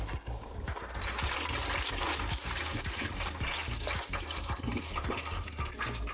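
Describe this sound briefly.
Battered chicken feet deep-frying in hot oil in an electric deep fryer, the oil bubbling and sizzling with a steady dense crackle.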